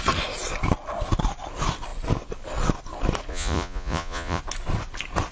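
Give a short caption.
Close-miked biting and chewing of pieces of pale green melon, a dense run of wet, crisp crunches and mouth clicks without pause.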